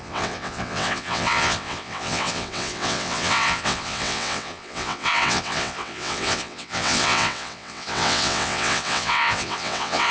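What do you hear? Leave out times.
Chickens clucking, with a rooster crowing.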